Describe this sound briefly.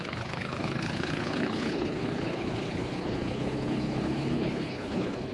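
Side-by-side UTV engine running under way, heard from on board, its note climbing and dropping several times as the vehicle speeds up and slows on a dirt track.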